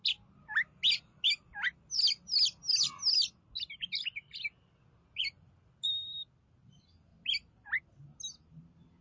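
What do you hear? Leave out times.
Oriental magpie-robin (kacer) singing: a fast, varied string of chirps and whistles broken by short pauses, with a few loud harsh notes.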